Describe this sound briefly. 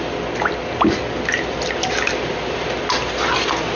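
Metal spoon stirring liquid in a plastic tub: faint swishing with scattered light taps and clicks of the spoon against the container, a few of them a little louder.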